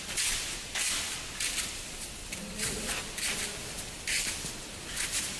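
Footsteps scuffing and shuffling on gritty rock, an irregular run of short scrapes, with faint voices in the background about halfway through.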